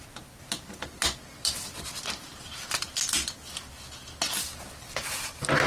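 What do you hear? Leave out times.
Craft knife blade cutting through thin 300-micron acetate sheet along a steel ruler: a run of short, sharp scratching ticks at irregular intervals.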